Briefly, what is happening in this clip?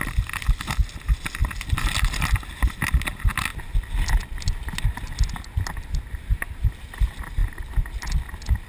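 Mountain bike being ridden along a dirt trail, heard from a chest-mounted GoPro: a fast, steady run of low thumps.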